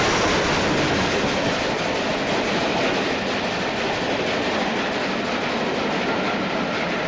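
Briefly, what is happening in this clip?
Southern Railway Merchant Navy Class steam locomotive 35028 Clan Line approaching and running through the station at speed, growing steadily louder.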